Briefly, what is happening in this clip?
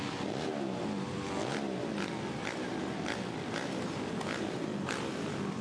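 Flat-track racing motorcycles of the 600cc class running laps on a dirt oval.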